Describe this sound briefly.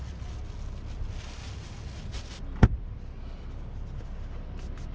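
Clear plastic bag crinkling and rustling as it is handled with squid parts inside.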